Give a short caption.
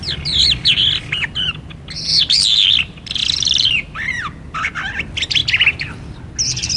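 A small caged songbird singing: a run of short, varied phrases of quick trills and chirps, one after another with brief gaps.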